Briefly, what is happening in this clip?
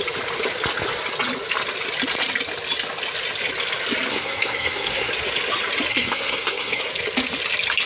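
Chicken pieces sizzling in hot oil in an aluminium pot over a wood fire, a steady hiss with small pops and crackles.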